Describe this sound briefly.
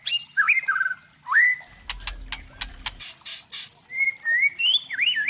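White-rumped shama singing and calling in quick, varied phrases of whistles mixed with sharp clicking notes.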